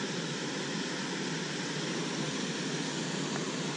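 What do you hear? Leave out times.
Water pouring over a small stream dam into a pool, a steady, loud rush of falling water.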